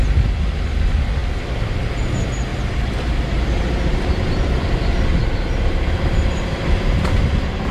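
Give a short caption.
A car driving slowly over a rough forest dirt track: engine running with a steady low rumble and the jolting noise of the tyres and body over the ruts.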